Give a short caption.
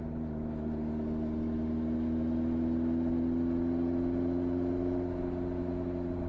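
Honda CB1300's inline-four engine running under way.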